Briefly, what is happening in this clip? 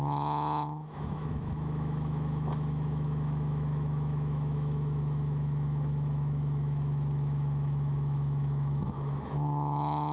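Audi A4 3.0 quattro's V6 heard at the tailpipe through a custom exhaust while driving.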